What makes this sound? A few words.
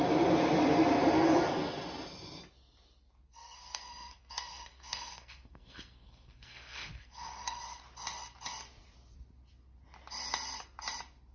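gas torch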